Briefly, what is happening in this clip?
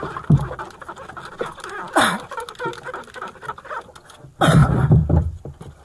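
Sea water lapping and splashing against the hull of a small outrigger fishing boat.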